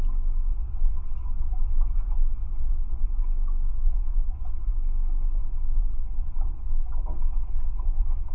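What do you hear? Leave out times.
Fishing boat's engine idling with a steady deep hum.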